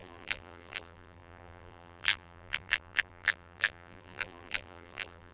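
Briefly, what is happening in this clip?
Caspian tern calling.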